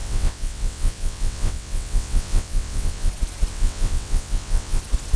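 Paintbrush dabbing paint onto a stretched canvas on an easel, a quick run of low thumps at about five or six a second. It is the tapping used to stipple foam onto the painted wave.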